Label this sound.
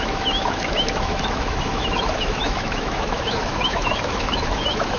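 running water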